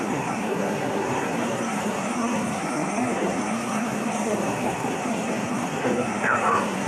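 Steady drone of ship machinery, even and unchanging, with a short higher-pitched sound right at the start and another about six and a half seconds in.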